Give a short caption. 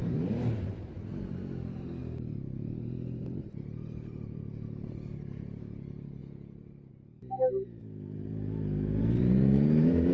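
Yamaha Tracer 9's 890 cc CP3 inline-three engine pulling hard, its pitch climbing again and again as it shifts up through the gears.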